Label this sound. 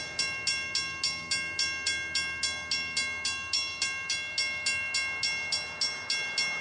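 crossing bell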